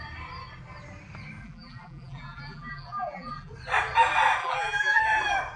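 A rooster crows once, starting about four seconds in and lasting under two seconds, with faint bird calls before it.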